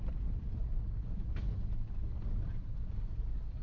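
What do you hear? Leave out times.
Toyota FJ Cruiser driving slowly along a dirt track, heard from inside the cabin: a steady low rumble of engine and tyres on gravel, with a few light knocks and rattles.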